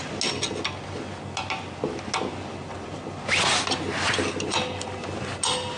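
Open-end spanner being fitted onto and tightening the union on a stainless-steel oil feed line on a Rotax 9xx engine: scattered light metallic clicks and taps with some handling rustle, one click near the end ringing briefly.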